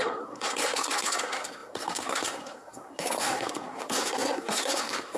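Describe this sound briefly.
Bare-fisted punches landing on a hanging heavy bag in quick runs, with the bag's chain and metal frame clanking at each hit.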